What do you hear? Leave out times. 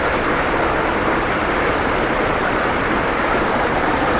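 Shallow rocky stream running steadily, water rushing and gurgling close by.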